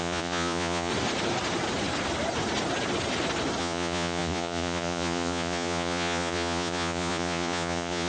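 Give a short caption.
Waterfalls pouring into a rock pool: a steady, unbroken rush of falling water.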